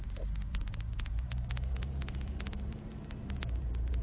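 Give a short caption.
Low rumble of a car driving, heard inside the cabin: engine and road noise.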